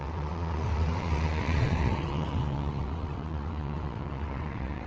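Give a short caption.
Street traffic.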